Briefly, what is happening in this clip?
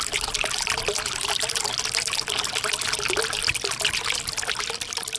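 Water falling from a small cement tabletop fountain, pouring from two spouts and trickling off a ledge into the tank below.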